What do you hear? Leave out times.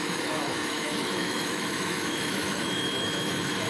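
Dog grooming dryer running steadily: a constant rush of blown air with a steady high whine.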